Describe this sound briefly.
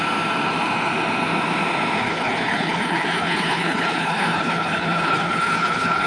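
Large radio-controlled scale Aérospatiale Gazelle helicopter in flight, its Jakadofsky Pro 6000 model gas turbine running steadily with a constant high whine over the whir of the main rotor.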